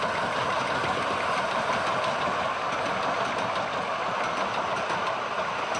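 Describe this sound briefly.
Vale of Rheidol Railway's narrow-gauge 2-6-2T steam tank locomotive No. 9 working a train.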